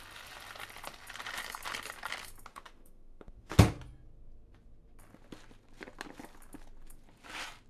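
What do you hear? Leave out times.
Dry basmati rice poured from a plastic bag into a rice-cooker pot.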